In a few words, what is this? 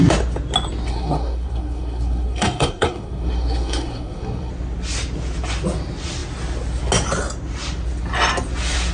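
blender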